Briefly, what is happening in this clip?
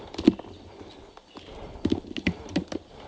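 Footsteps through forest undergrowth, with irregular knocks and clicks from the carried JG G36 airsoft rifle, heard close up on the gun.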